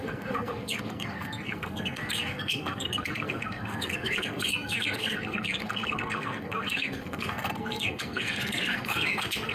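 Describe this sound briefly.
Budgerigars chattering: a continual warble of short chirps and squawks.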